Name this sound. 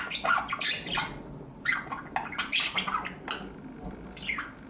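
budgerigar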